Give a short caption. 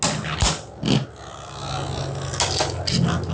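Battling tops clacking against each other and rattling on the hard plastic stadium floor and walls: irregular sharp clicks and knocks.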